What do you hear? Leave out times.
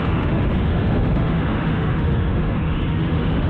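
Model airplane's propeller and motor, heard from a camera on board in flight.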